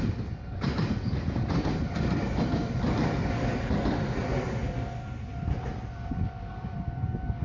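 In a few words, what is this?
train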